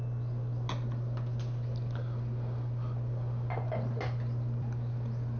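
Stainless metal kitchen tongs clinking against metal cookware as a piece of cooked meat is picked up: a few sharp clinks about a second in and again around four seconds in, over a steady low hum.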